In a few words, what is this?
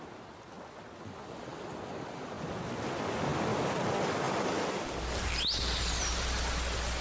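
underwater ambience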